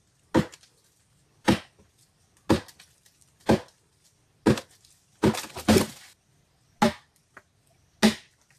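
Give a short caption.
Axe chopping into a fallen log.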